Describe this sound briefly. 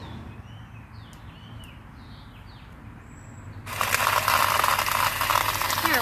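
Battery-powered portable blender running with a low steady motor hum, broken by bursts of crushed ice and frozen strawberries rattling and grinding against the blades.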